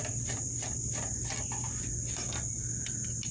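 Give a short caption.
Insects droning steadily on one high tone, with scattered rustles and clicks of grass and handling close to the microphone.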